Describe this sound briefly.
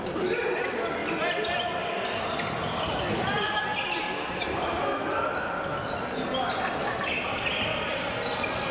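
Indoor handball game: the ball bouncing on the court amid shouting voices, in a large, echoing hall.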